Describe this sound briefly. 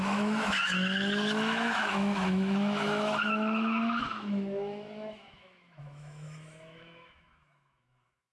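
Competition BMW E30 3 Series drifting through a hairpin.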